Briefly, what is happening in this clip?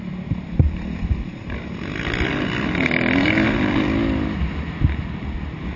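Motocross dirt bike engine heard from the rider's helmet camera, revving up and dropping back over and over as the rider works the throttle around the track.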